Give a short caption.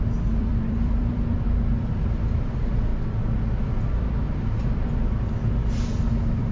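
City bus engine and drivetrain running with a steady low rumble, heard inside the cabin from the rear seat.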